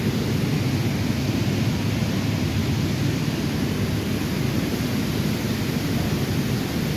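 Steady rushing of water falling down a building-side water wall, an artificial waterfall.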